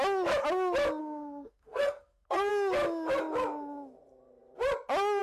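Coyotes yipping and howling: short sharp yips mixed with howls that fall in pitch, coming in loud bursts with a brief break about two seconds in and a quieter stretch around four seconds in.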